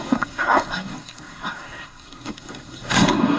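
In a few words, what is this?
geese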